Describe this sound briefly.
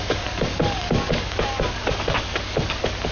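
Ponies' hooves clip-clopping on hard ground as they walk round a pony-ride track.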